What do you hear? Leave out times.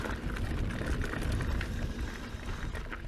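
Scott Genius full-suspension mountain bike rolling down rough dirt singletrack: a low rumble of tyres and riding noise, with many short clicks and rattles from the bike and stones.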